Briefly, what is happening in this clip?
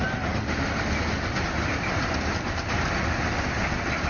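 Swaraj 8100 combine harvester running while harvesting: a steady drone of engine and threshing machinery.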